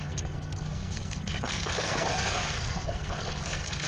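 Dogs wading and splashing through shallow lake water, with the splashing loudest around two seconds in.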